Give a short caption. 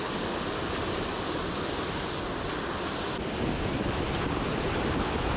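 Ocean surf washing against a rocky beach, with wind buffeting the microphone.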